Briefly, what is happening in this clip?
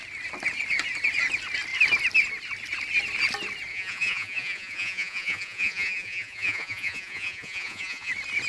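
A large flock of young egg-laying ducks calling all at once: a dense, continuous, high-pitched chorus of overlapping calls.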